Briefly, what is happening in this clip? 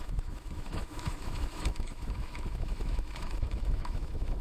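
Wind buffeting the microphone of a camera carried on a moving bicycle, over the crunch and rattle of the bike's tyres rolling on a gravel trail.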